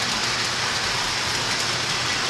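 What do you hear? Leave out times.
O scale three-rail toy trains running on tinplate track.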